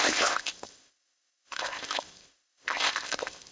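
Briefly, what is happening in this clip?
A sneaker stepping into shallow water.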